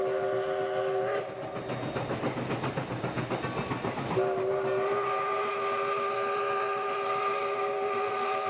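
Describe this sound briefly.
Steam locomotive's chime whistle blowing a chord of several notes in long, long, short, long blasts, the pattern of a grade-crossing signal. Underneath, the engine's rapid exhaust chuff is heard as it works hard pulling its freight train.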